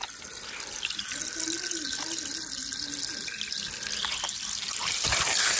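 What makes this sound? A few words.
water spray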